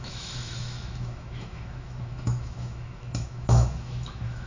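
Small metal model-locomotive parts being handled on a workbench: a few light clicks, then one sharp click or knock just under four seconds in, over a low steady hum.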